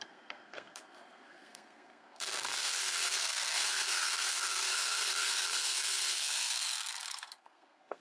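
Cordless electric screwdriver with a T20 Torx bit running steadily for about five seconds, backing a screw out of a plastic trim panel, then winding down. Before it starts there are a few light clicks as the bit is set into the screw head.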